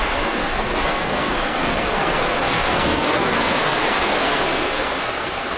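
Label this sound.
nature ambience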